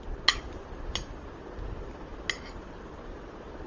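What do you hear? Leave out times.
Metal spoon clinking against a ceramic plate while scooping fried rice: four sharp clinks.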